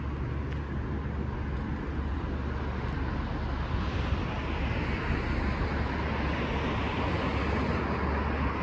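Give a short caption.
Steady low traffic rumble, with one vehicle passing.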